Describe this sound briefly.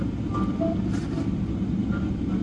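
Steady low rumble inside the cabin of a Boeing 777-300 taxiing on the ground, engines at idle. A few faint short tones sound above the rumble.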